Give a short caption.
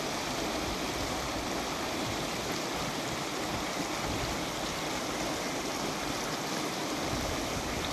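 Steady rush of flowing water.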